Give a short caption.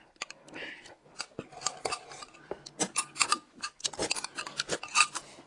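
Metal spoons clinking and tapping against glass mugs of corn soup, many small irregular clicks.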